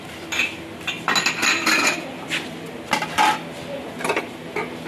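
Metal dishes clinking and clattering: a stainless-steel bowl of used teacups being set down among steel pots. It comes as a string of sharp clinks, busiest about one to two seconds in, with a few more later.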